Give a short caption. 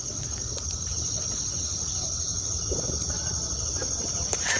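Night insects trilling steadily at a high pitch, with dry grass and leaves rustling and crackling as someone moves through undergrowth.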